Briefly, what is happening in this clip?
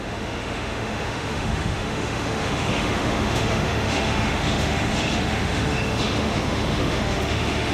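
Heavy rain falling with a steady hiss.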